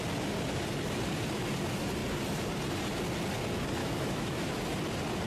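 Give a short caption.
JR East E653 series electric multiple unit passing, its wheels rolling over the rail joints and points.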